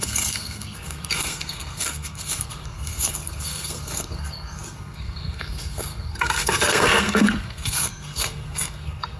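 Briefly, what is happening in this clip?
Metal shovel scraping and scooping ash and charcoal in a fire pit.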